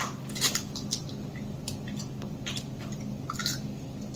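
Someone chewing crab meat close to the microphone, faint, with a few small mouth clicks now and then.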